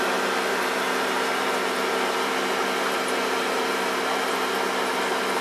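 A steady mechanical hum with several fixed tones over an even hiss, unchanging.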